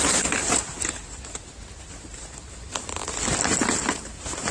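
Irregular rustling and light crackling from a small caught bass being handled and unhooked by gloved hands. There is a burst in the first second, a lull, then more from about three seconds in.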